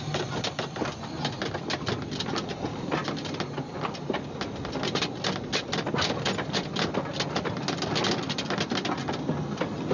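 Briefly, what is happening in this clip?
15-inch gauge 2-6-2 steam locomotive No. 24, modelled on a Sandy River & Rangeley Lakes engine, running along the line, heard close up from its side.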